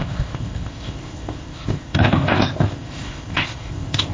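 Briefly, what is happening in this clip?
A Stihl MS460 chainsaw being handled and its covers fitted back on during reassembly: irregular clicks, knocks and clatter of parts against each other, some sharp.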